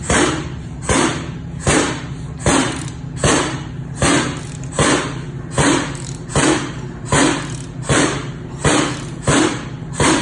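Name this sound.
oil pump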